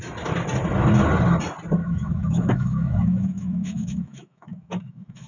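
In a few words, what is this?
vehicle engine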